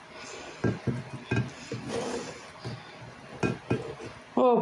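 Ceramic plates clinking and clattering as they are lifted off a stack and handled, with a few sharp separate knocks. Near the end a woman's voice starts a long, steady hum.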